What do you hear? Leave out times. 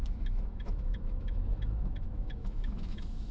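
Engine and road rumble inside a motorhome's cab.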